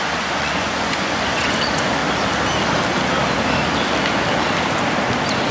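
Wind buffeting the microphone, a fluctuating low rumble over outdoor ambience, with a few faint high chirps here and there.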